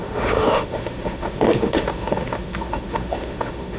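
A man chewing and biting a mouthful of tteokbokki close to the microphone. A short noisy burst comes about half a second in, a sharp click is the loudest moment about one and a half seconds in, and small mouth clicks follow.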